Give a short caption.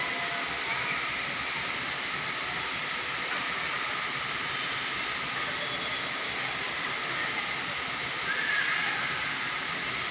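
Steady outdoor ambient noise: an even, unbroken wash with no distinct events.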